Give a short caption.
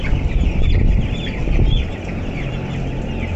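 A shedful of 18-day-old broiler chickens calling at once, a continuous chatter of small cheeps and clucks, over the steady low hum of the shed's exhaust fans.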